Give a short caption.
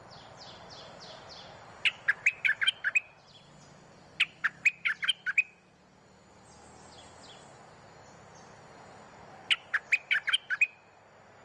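Bulbul lure call.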